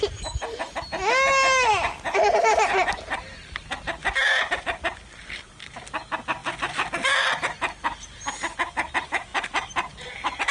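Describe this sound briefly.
A rooster calling.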